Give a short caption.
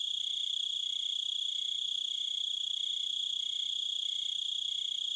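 Crickets chirring in a continuous high-pitched trill.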